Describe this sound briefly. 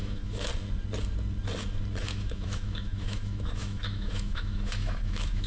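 A person chewing crisp apple pieces close to the microphone.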